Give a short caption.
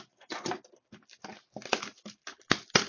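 Trading card packs being torn open and their wrappers crinkled while cards are handled: a quick, irregular run of rustles and crinkles.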